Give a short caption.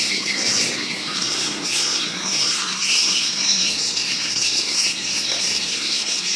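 A continuous high-pitched chorus of chirping insects and birds.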